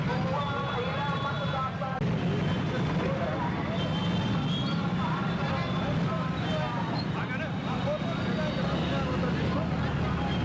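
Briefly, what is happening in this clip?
Many motorcycle and scooter engines running at low speed in a procession, with short horn toots several times and voices of the crowd shouting over them.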